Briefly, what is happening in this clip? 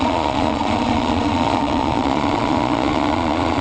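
FPV quadcopter's electric motors and propellers whining steadily, heard from on board.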